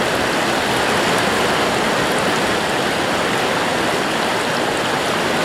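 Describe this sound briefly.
Steady rush of a wide, low ledge waterfall and shallow rapids running over flat rock shelves: a loud, even sound of falling and flowing water.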